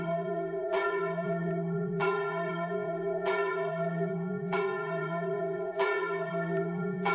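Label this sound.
church bell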